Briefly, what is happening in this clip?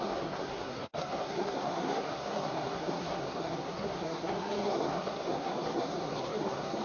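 Heavy rain pouring steadily in a thunderstorm, hissing on pavement and pattering on a car's windshield.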